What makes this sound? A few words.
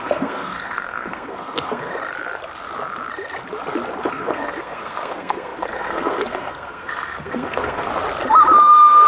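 frogs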